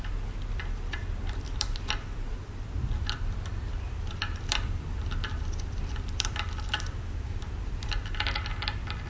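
Dwarf hamster gnawing at a walnut shell: irregular small crunching clicks, a few at a time, bunched into a quick flurry near the end, over a low steady hum.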